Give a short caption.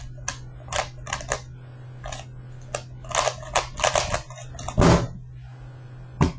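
Rubik's 3x3 cube being turned fast in a speedsolve: quick bursts of plastic clicking and clacking layer turns, with short pauses between them.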